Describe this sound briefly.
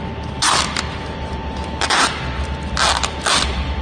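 Thin plastic vacuum-skin film being peeled off a plastic food tray and crinkled in the hands: short, irregular crackles.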